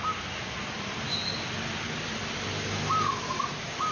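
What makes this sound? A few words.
zebra dove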